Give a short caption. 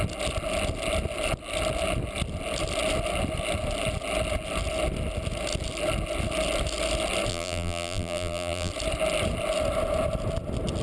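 Steady rumble of wind on the microphone of a bicycle-mounted camera while the bike is ridden, with the bicycle rattling and knocking over the cyclocross course.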